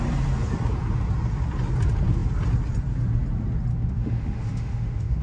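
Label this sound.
truck engine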